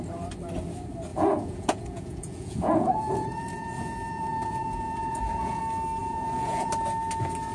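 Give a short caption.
Airliner hydraulics heard from inside the cabin.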